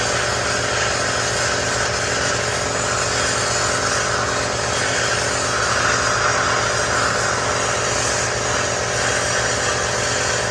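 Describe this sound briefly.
Oxy-fuel torch hissing steadily as its flame heats the steel ABS tone ring on a truck brake rotor hub, over a steady mechanical hum.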